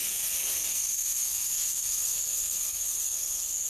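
Steady hiss from a Suter waterproofness tester as its valve is taken off and the pressure is let out, slowly fading.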